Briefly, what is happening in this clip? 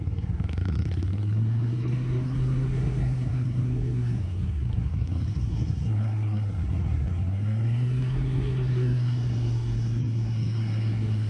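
Large touring cruiser motorcycle running slowly in first gear through tight figure-eight turns. Its low engine note holds steady, with several brief dips in pitch that recover.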